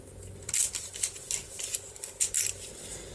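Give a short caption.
Irregular small metallic clicks and taps of a key being worked into and turned in a DOM IX lock cylinder.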